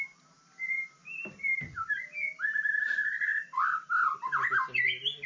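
Loud whistled notes: a few short high notes, then sliding notes, one held note and a quick warbling run that grows louder towards the end.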